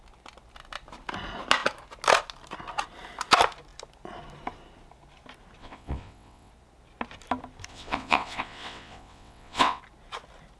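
Plastic battery case and lid being worked apart and flexed against the silicone caulk that seals them: scattered sharp cracks, creaks and knocks of plastic, with quieter handling rustle between.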